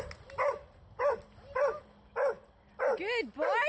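A dog barking over and over, one short bark about every half second, then a quicker run of whining yelps that slide up and down in pitch in the last second. It is the kind of barking one of these dogs does when its walker stands still too long.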